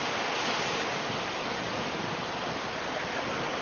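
Ocean surf breaking and washing on a sandy beach: a steady rushing hiss.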